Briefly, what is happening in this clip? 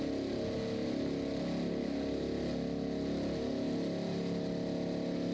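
Motorboat engine running steadily as the open fibreglass boat cruises over choppy water.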